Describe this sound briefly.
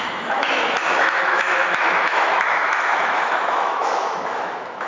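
Table tennis rally: the celluloid ball clicking sharply again and again off the bats and the table.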